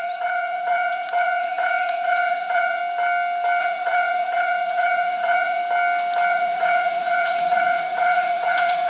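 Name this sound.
level crossing bell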